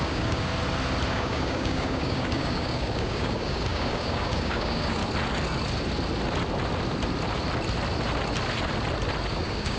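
Motorcycle on track at speed: its engine running steadily under load, mostly buried under heavy wind rushing over the microphone.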